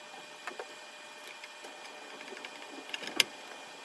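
Light clicks and taps of a small screw and the plastic endstop being loosened and handled by hand on a 3D printer's frame, with one sharper click about three and a half seconds in.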